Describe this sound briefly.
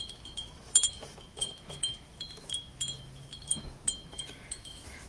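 Metal wind chimes tinkling.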